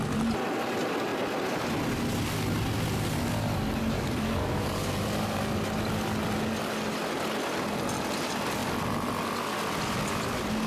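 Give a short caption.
RPS Hawk 250 dual-sport's single-cylinder four-stroke engine running hard, a steady drone as the rear wheel spins through grass and mud.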